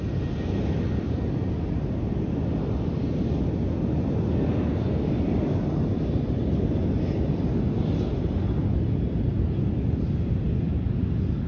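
Boeing 737-700's CFM56 turbofan engines at takeoff thrust, a loud, steady deep rumble during the takeoff run.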